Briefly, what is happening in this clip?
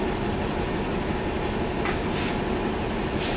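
Inside a 2011 NABI 40-foot transit bus under way.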